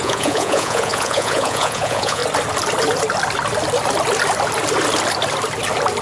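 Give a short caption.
Flowing water trickling and gurgling steadily, without a break.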